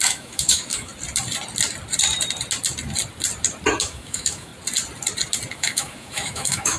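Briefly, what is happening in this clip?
Budgies cracking and husking millet seeds off a hand-held millet spray: a fast, irregular patter of faint small clicks and cracks.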